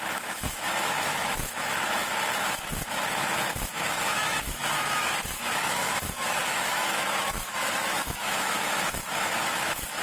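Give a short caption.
Table saw running while a bandsaw blade is sharpened on it, a steady high grinding hiss.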